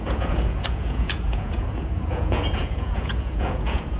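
Close-miked eating sounds: chewing and mouth clicks, with fingers pulling apart crispy fried tilapia. Irregular sharp clicks and small crackles over a low hum.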